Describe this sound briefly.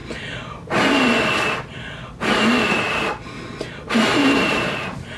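A person blowing hard, again and again, on a water-bottle whirligig to set it spinning.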